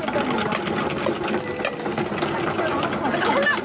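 Electric tomato-passata machine running steadily as tomatoes are pushed down into it with a plunger, with a few sharp knocks in the first two seconds.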